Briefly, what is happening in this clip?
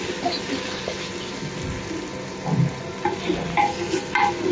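Okra being stirred into sizzling masala in a clay handi: a spoon scraping and clinking against the pot over a low frying sizzle.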